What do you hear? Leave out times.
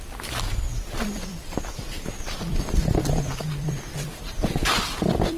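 Footsteps crackling over leaf litter and twigs on a forest path.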